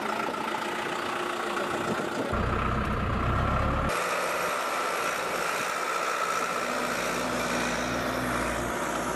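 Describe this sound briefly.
John Deere 5090E tractor's diesel engine running steadily.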